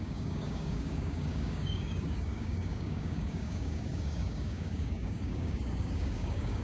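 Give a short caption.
Steady road traffic noise from a jammed street of motorbikes, cars and trucks, a continuous low rumble of engines and tyres.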